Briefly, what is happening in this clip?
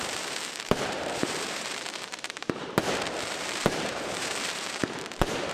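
Fireworks compound cake, Feuerwerkshop's 182-shot 'Mutterschiff', firing a rapid string of shots.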